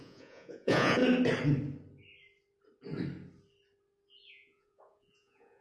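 A man coughs once loudly about a second in, then gives a shorter, softer cough or throat-clear around three seconds.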